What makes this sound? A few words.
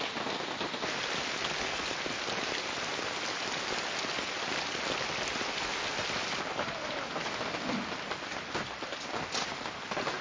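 rain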